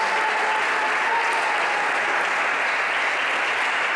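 Spectators applauding, dense and steady clapping.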